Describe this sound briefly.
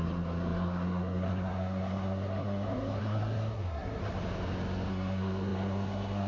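Yamaha inline-four motorcycle engine running under way.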